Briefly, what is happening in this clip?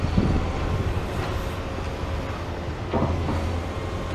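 Komatsu PC490 long-front demolition excavator running steadily, with a low diesel hum, as its long arm moves.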